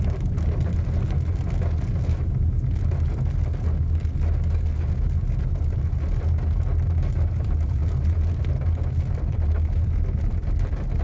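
A sedan driving on a wet road in heavy rain: a loud, steady low rumble of engine, tyres and rain.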